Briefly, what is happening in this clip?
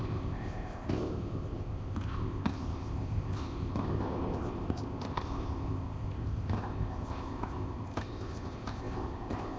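Tennis rally on an indoor hard court.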